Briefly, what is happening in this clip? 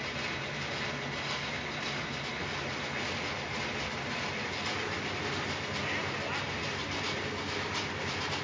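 Motor-driven sugarcane crusher running steadily as cane stalks are fed through its rollers and crushed, a constant motor hum with a rattling clatter.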